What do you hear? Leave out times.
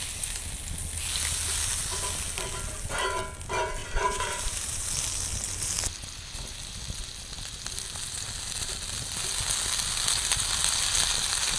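Butter sizzling faintly as it is rubbed with wooden tongs over a hot cast iron grill pan.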